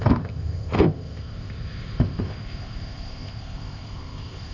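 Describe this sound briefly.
Side-hinged rear door of a Toyota Rush being unlatched and swung open.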